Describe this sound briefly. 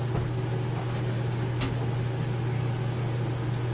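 A steady low hum from a running appliance, with a few faint clicks.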